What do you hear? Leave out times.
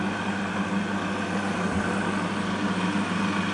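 Electric food processor motor running with a steady hum, blending cooked chickpeas into hummus.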